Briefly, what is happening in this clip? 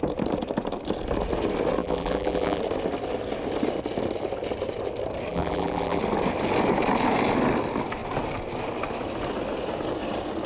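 Water rushing through a marble-run waterslide, with marbles knocking and clicking on the course.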